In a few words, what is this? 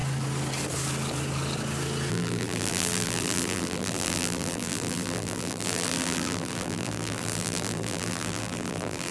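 motorboat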